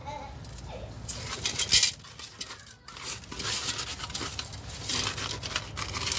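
Hands scrubbing coarse salt into whole tilapia in an aluminium pot: a wet, gritty rubbing and scraping of salt on the fish scales, with light knocks against the pot. It comes in repeated bouts, with a brief pause about two and a half seconds in.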